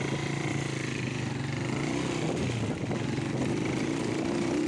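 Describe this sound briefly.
Kuba Gold 170FXI motorcycle engine pulling away along a dirt track, rising in pitch as it revs.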